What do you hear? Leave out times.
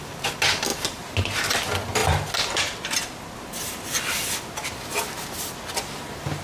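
Irregular clicks, clatters and scrapes of an LG 22LD310 LCD TV being taken apart by hand: its sheet-metal chassis is lifted and shifted and its cable connectors are pulled loose.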